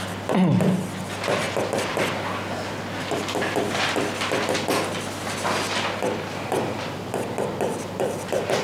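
Writing sounds: a writing tool making short, irregular scratches and taps as the words of an accounting entry are written out.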